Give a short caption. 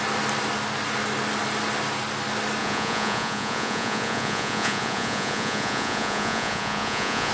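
Bucket truck's engine running steadily to power the raised boom, a constant mechanical hum.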